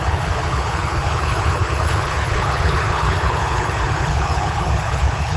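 Jet engines of a Ryanair Boeing 737 running on the runway: a steady rumble and roar that swells slightly in the middle.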